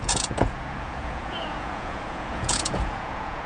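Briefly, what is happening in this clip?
Socket ratchet tightening a steering wheel's centre bolt.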